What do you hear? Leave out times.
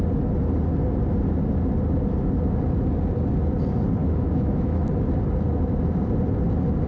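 Airbus A321 cabin noise during the climb after takeoff: the twin jet engines and rushing air running loud and steady, a deep even drone heard from inside the cabin.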